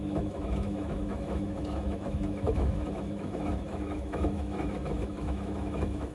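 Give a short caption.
Samsung front-loading washing machine drum turning during a 40°C wash: a steady motor hum with the laundry tumbling and knocking inside.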